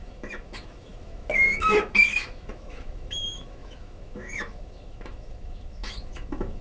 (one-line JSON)
{"title": "Nowieczek, Nowieczek, Polska - gutter", "date": "2019-06-27 17:53:00", "description": "a branch scratching a metal sheet gutter on the roof. gentle hum of a water pump in the background. power saw operating. kids playing in a homestead across the street. (roland r-07)", "latitude": "52.01", "longitude": "17.11", "altitude": "85", "timezone": "Europe/Warsaw"}